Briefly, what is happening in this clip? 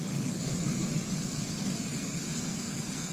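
Rushing floodwater and heavy rain in a flooded street, a steady loud rumbling noise, cut off abruptly for an instant several times.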